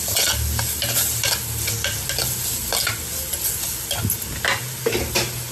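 Steel spoon stirring and scraping against the inside of an unglazed clay pot (mann chatti), tossing a sizzling onion-tomato masala with chilli powder. The scrapes come irregularly, about a dozen sharp strokes, over a faint sizzle.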